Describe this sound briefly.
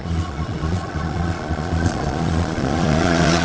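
Train running on the rails: a steady rumble with scattered clicks of wheels over the track.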